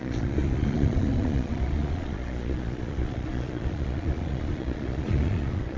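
Outdoor city ambience: a steady low hum of distant traffic.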